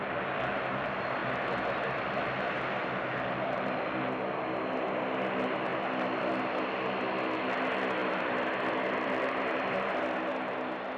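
Boeing 737-700's CFM56-7B turbofan engines running as the airliner rolls out on the runway after landing: a steady, loud rushing noise with a hum of several steady tones beneath it. The sound fades out near the end.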